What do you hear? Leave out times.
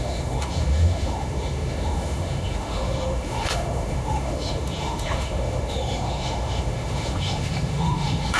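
Chickens clucking and small birds chirping in the background, with three sharp clicks.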